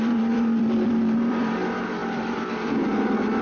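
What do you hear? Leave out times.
Passing train.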